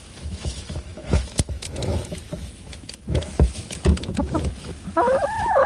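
Hens pecking and scratching about in straw bedding in a wooden box: irregular taps, knocks and rustles. About five seconds in, a hen gives one drawn-out, wavering call.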